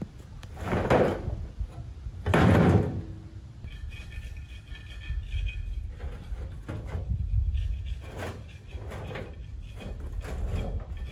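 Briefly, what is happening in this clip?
Stones tossed one at a time into a metal wheelbarrow, each landing with a sharp knock and brief ring.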